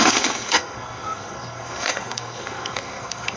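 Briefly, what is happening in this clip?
Hurried footsteps crunching in snow.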